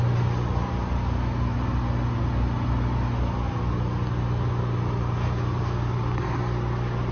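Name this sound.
mechanical hum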